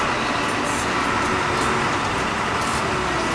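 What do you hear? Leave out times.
Hino AK front-engined diesel bus under way.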